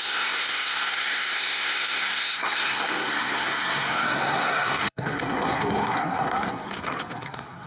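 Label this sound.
scissors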